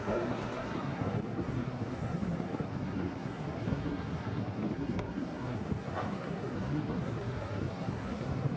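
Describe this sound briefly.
Cat skid steer working with a grapple among steel and concrete debris: its engine running under a steady din of metal clanking and scraping, with many sharp knocks and a few brief high squeals.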